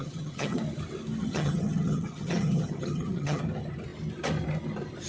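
Car windscreen wipers sweeping the rain-wet glass, a sharp swish about once a second, over the steady low hum of the engine and tyres heard inside the cabin.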